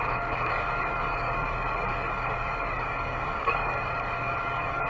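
CB radio receiver hissing with static between transmissions, with faint steady tones and a low hum underneath; a small click about three and a half seconds in.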